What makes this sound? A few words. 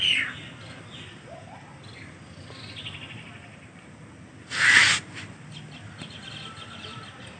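bird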